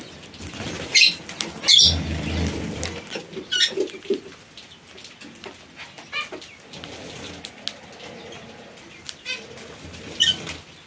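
Mixed aviary birds (parakeets and doves): two loud, sharp squawks about one and a half seconds in, with a brief flutter of wings just after. Scattered short chirps and clicks follow.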